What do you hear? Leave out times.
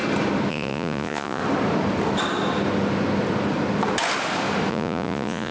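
Squash rally.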